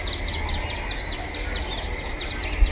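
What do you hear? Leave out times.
Outdoor ambience.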